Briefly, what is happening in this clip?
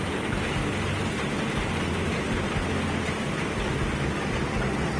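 Tractor-driven grain thresher running steadily: a loud, even mechanical noise with the tractor engine's low hum underneath.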